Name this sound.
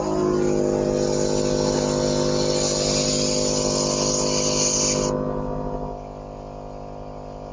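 air compressor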